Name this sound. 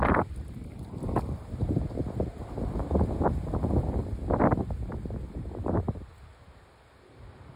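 wind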